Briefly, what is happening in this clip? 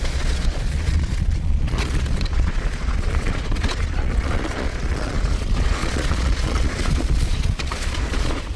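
Mountain bike descending a dry, leaf-covered dirt trail, heard from the rider's own camera: tyres crunching over leaves and dirt with knocks and rattles from the bike over rough ground, under a loud, steady rumble of wind on the microphone.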